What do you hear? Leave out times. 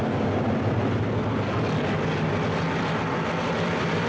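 A pack of Super Street dirt-track race cars with V8 crate engines running around the oval in a steady, loud engine drone.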